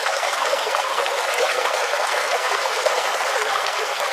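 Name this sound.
stream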